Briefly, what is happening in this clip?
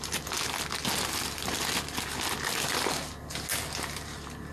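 Black plastic courier pouch crinkling and rustling as it is handled and cut open, with bits of tearing.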